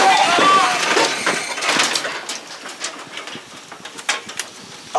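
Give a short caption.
Open-air electric trolley car rolling along the track.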